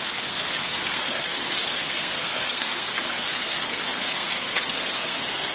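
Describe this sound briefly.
Thin waterfall of many small streams and drips falling down a rock face and splashing into its plunge pool: a steady, even patter and rush with a strong high hiss.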